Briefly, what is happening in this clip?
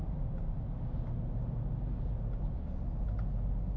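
Scania P410 truck's six-cylinder diesel engine running steadily while driving, with road noise over a low engine drone.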